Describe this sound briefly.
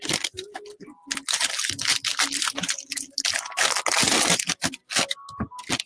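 Foil trading-card pack wrappers being torn open and crinkled, with cards rustling, in repeated bursts broken by a couple of short silent gaps.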